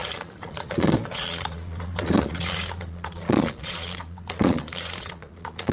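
Pull-starter of a Flymax 62cc two-stroke chainsaw being yanked over and over on full choke: about six pulls a little over a second apart, each a short rising whir of the recoil cord and starter. The engine never fires; the saw fails to start even on choke.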